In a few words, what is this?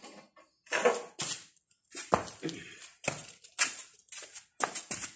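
steel pieces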